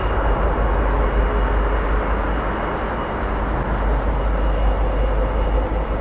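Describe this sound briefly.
Class 66 diesel-electric locomotive with its EMD two-stroke diesel engine, hauling an intermodal container train slowly towards the listener with a steady drone and deep rumble.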